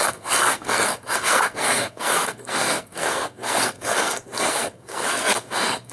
Stepping on/crushing small plastic particles
Crushing small plastic items with a shoe on concrete floor. Only effect applied is a 100Hz highpass.